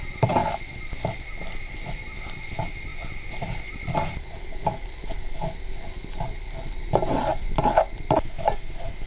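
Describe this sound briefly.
Grated coconut frying in a metal kadai, stirred and scraped around the pan with a spatula in repeated strokes, with light sizzling.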